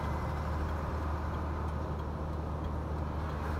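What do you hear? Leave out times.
Engine and road noise of a moving vehicle, a steady low drone heard from the vehicle the recording is made in.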